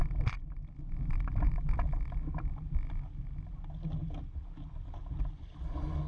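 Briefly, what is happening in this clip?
Laser sailing dinghy moving through choppy water: wind buffeting the microphone in a steady low rumble, with water splashing and slapping against the hull. It is loudest.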